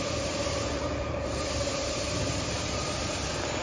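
Portable line boring machine running, its motor and gearbox turning the boring bar in an excavator bore with a steady whine over a constant hiss.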